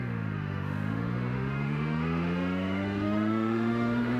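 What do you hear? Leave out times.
Motorcycle engine heard from the rider's seat.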